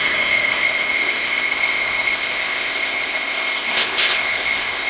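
Cardboard packaging being worked open by hand over a steady background hiss with a thin high whine. A short crackle of handled packaging comes about four seconds in.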